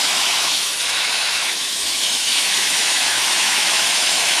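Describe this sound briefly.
Garden hose spray nozzle spraying water onto loose soil in a planter tub: a steady hiss of the spray with water splashing on the wet earth.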